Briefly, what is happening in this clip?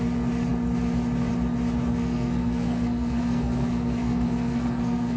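Steady machine hum with a low tone and a rumble beneath it, unchanging throughout.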